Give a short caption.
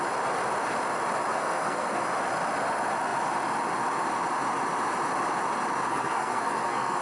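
Bernz-O-Matic air/propane hand torch firing into a small furnace, a steady, even rush of burning gas as it heats a graphite crucible to melt silver.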